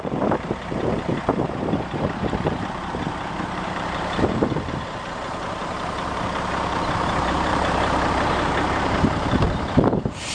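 Heavy diesel dump truck idling steadily, with many short clicks and knocks scattered through. A steady hiss comes in suddenly near the end.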